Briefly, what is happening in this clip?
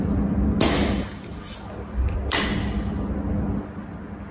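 Stretched latex balloon rubber snapping under the fingers.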